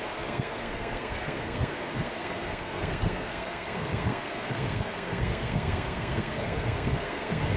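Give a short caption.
Steady hiss of room noise with a few small clicks and rustles as a syringe and vial are handled.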